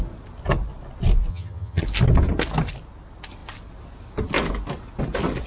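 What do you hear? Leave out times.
The side entry door of an XGO Dynamic 68p motorhome being unlatched and swung open: a series of clicks and knocks.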